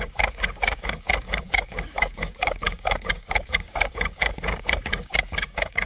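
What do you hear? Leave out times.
Bow drill in use: a wooden spindle spun against a wooden hearth board by rapid, regular back-and-forth bow strokes, squeaking and grinding on each stroke as friction builds heat for an ember.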